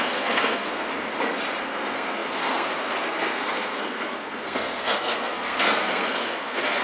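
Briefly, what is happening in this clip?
A long freight train of Laaers car-carrier wagons rolling past at close range.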